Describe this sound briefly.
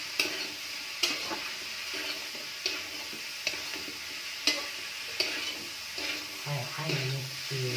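Sliced onions, garlic and whole spices sizzling in hot oil in a kadai on a high flame.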